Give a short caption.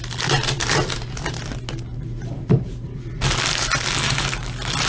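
Baseball trading cards being handled and flicked through.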